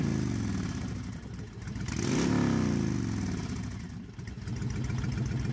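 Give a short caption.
Honda VTX1300C's V-twin idling loudly through a freshly installed Cobra Swept aftermarket exhaust.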